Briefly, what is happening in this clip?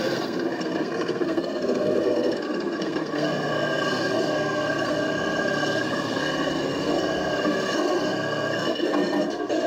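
1/16 scale RC Sherman tank running.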